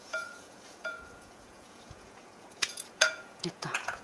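Glass mixing bowl clinking as it is knocked, each clink ringing briefly at the same clear tone: two in the first second or so and a third about three seconds in, among a few small clicks.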